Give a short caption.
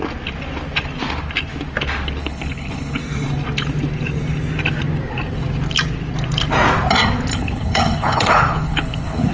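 Close-miked eating sounds of a man chewing satay and soto: wet chewing and biting with occasional sharp clicks and smacks.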